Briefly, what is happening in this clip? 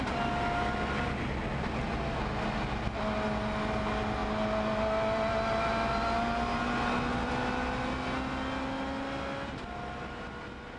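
Lotus Exige race car engine heard from inside the cockpit at full racing speed.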